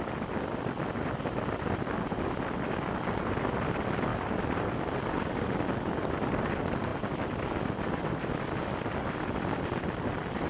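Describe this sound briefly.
Steady rush of wind over the camera microphone during a fast lying-down downhill board descent, mixed with the hiss of urethane wheels rolling on wet asphalt.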